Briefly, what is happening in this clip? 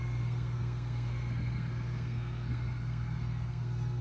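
Handheld electric heat gun running steadily, its fan blowing hot air to heat-shrink window tint film on a car's back glass: an even hum with airflow rush.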